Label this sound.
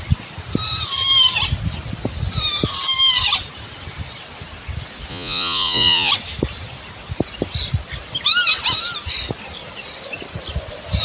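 lapwing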